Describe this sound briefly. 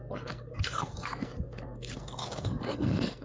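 Freezer frost being crunched and chewed close to the microphone: a steady run of crisp, granular crunches.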